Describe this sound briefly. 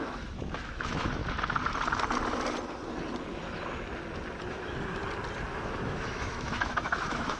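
Wind rushing over the microphone, with the continuous rumble and rattle of a mountain bike riding down a rough downhill trail.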